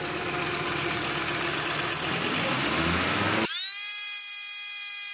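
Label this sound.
car engine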